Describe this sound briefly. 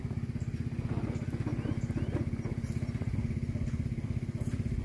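Kato crawler excavator's diesel engine running steadily, a low even pulsing hum.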